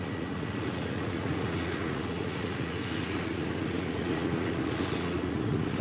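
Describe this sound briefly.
Diesel locomotives of a long BNSF intermodal stack train, their engines droning steadily as they work round a tight curve.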